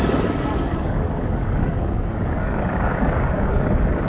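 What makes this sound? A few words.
rumble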